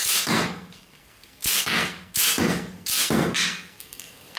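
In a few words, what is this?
toy gun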